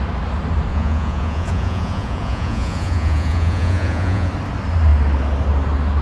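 Steady low rumble and road noise of a moving car.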